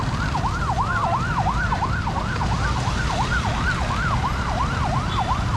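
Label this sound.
siren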